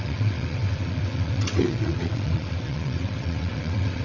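A steady low machine hum runs throughout, with one sharp click a little under two seconds in.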